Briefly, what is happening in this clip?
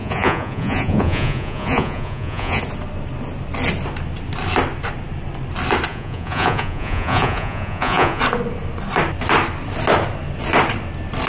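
Kitchen knife slicing a red onion on a plastic cutting board.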